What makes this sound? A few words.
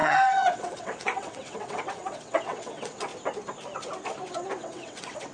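rooster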